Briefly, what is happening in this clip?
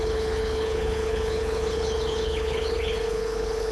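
Fantasy ambience: a low drone of held tones that shift slowly from one chord to the next.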